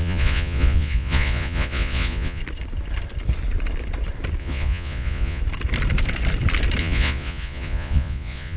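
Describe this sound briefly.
Mountain bike descending a rocky singletrack at speed: knobby tyres rumbling over gravel and stones, with frequent clicks, knocks and chain and frame rattle over the bumps, and wind rushing over the camera microphone.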